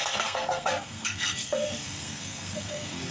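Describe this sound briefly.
Steel slotted spatula scraping and knocking across a flat tawa griddle as masala is stirred and pressed into the pan, in uneven strokes over a steady sizzle of frying.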